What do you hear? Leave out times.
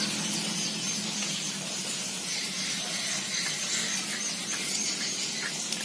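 Steady low hum under a constant background hiss, with no distinct event.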